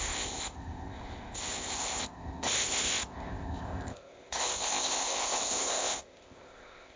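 Airbrush spraying primer in short bursts: four hisses of air and paint, the last the longest at about a second and a half. A steady low hum runs underneath and stops about three and a half seconds in.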